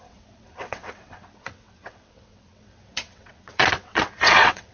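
Handling noise of a doll and its hair on a desk: a few faint ticks, then a short cluster of rustles and light knocks from about three seconds in.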